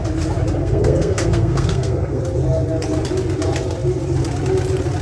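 Domestic pigeons cooing steadily in a loft.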